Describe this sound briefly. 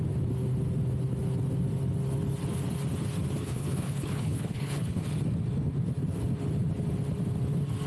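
2006 Suzuki GSX-R1000's inline-four engine running through a full carbon/titanium Yoshimura exhaust at fairly steady riding revs, its pitch drifting slowly up and down with the throttle.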